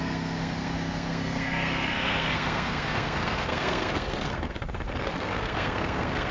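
Motorboat engine running at a steady pitch. About three seconds in, a rushing noise of wind on the microphone and water takes over and covers the engine tone.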